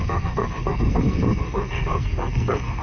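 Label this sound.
dog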